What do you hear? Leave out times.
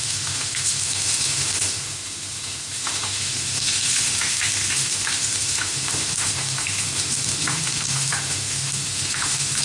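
Grated-potato and minced-pork fritters deep-frying in a pan of hot oil, a steady crackling sizzle as they are turned in the oil with chopsticks.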